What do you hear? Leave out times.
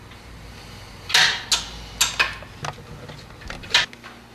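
Irregular metallic clinks and taps from hand work on a wagon part's iron fittings at a workbench, some coming in quick little runs, with a quieter pause late on.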